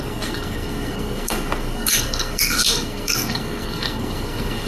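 A metal fork clicking and scraping against a plastic plate: about five sharp clicks in quick succession over two seconds, starting about one and a half seconds in.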